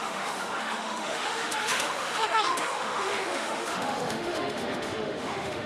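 Background chatter of many voices in a large indoor hall, with no clear voice standing out.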